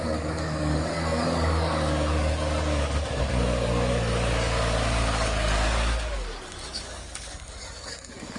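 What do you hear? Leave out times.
Diesel engines of Mitsubishi Fuso trucks pulling through deep mud. One truck's engine is loud and close.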